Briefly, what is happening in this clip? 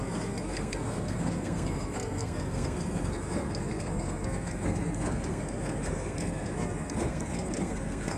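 Rice combine harvester running steadily, engine and machinery noise at a constant level.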